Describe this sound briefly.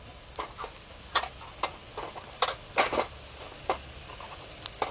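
Irregular sharp clicks and pops from basting and turning octopus skewers on a wire grill over charcoal.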